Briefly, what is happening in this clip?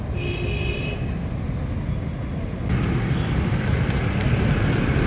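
Outdoor roadside background noise: a steady low rumble.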